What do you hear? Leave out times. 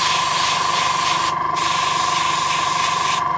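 Airbrush hissing as it sprays paint in short passes.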